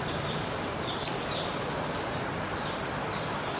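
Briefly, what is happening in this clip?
Forest ambience.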